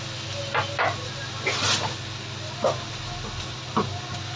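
A few sharp light clicks and taps from a plastic cooking-oil bottle being handled while oil is poured into a wok and the bottle set back down, with a brief hiss about two seconds in, over a low steady hum.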